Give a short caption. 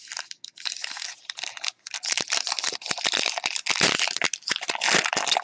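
Plastic wrapper of a 2018 Panini Unparalleled football card pack being torn open and crinkled by hand.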